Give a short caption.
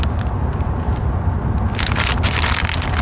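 Clear plastic poly bag around a basketball jersey crinkling as it is handled.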